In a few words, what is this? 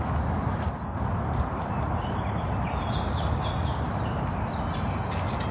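bird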